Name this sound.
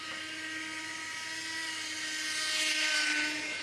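model train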